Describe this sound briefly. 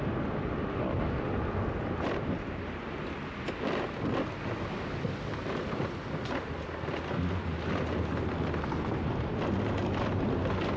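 Wind buffeting the microphone while riding a moped: a steady rumbling rush with scattered sharp knocks.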